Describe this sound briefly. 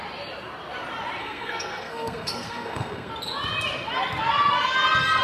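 Gym sounds of a girls' basketball game: a basketball bouncing on the hardwood floor and voices calling out, echoing in the large gym.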